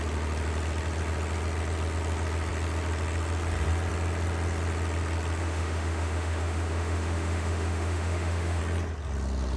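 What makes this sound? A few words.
tractor engine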